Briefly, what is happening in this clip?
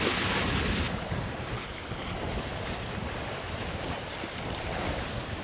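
Wind buffeting the microphone and water rushing along the hull of a sailboat under way.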